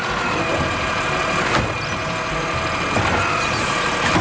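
Automated side-loader garbage truck running, its engine and hydraulic arm working as the arm lowers an emptied wheeled cart back to the curb. Two sharp knocks, about one and a half seconds in and near the end.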